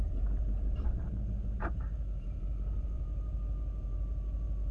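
Diesel pickup truck engine idling with a steady low rumble, with a single sharp click about one and a half seconds in and a faint whine slowly falling in pitch after it.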